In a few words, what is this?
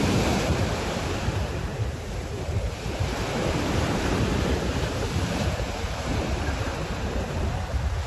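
ocean waves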